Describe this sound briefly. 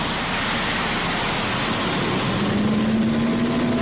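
Jet aircraft noise.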